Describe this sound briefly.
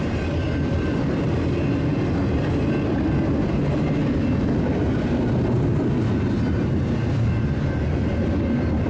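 Freight train cars rolling steadily past at close range: continuous rumble and clatter of wheels on the rails, with faint steady high tones above it.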